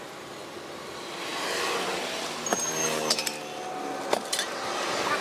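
Water poured from a steel jug into a glass, with glass and steel vessels clinking a few times around the middle. A vehicle passes on the road behind.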